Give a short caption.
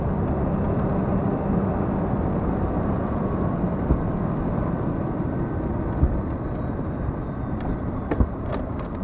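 Heavy truck's diesel engine running and its tyres on a rough dirt road, heard inside the cab, with scattered knocks and rattles.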